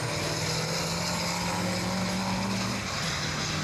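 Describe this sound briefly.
Diesel engines of racing trucks running.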